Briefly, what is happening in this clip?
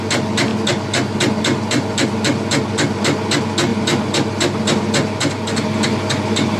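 Boxford metal lathe taking a parting-tool cut into a steel bar clamped off-centre in a four-jaw chuck.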